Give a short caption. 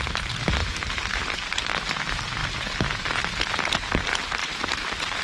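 Rain pattering on an umbrella: a steady hiss of rain with heavier single drops striking sharply at irregular moments.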